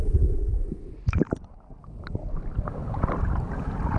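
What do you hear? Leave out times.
Muffled underwater noise from a camera submerged in shallow sea water: a steady low water rumble with bubbling gurgles and scattered sharp clicks.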